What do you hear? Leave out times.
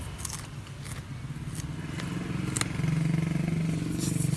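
Close chewing and crunching of a fried cracker (kerupuk) being eaten by hand.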